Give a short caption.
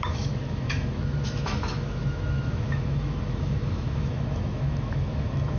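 A metal spoon scooping and scraping in a cut-glass dessert bowl, with scattered light clinks.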